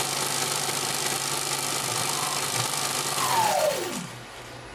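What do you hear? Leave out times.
Small CNC lathe's spindle motor running at steady speed with a whine.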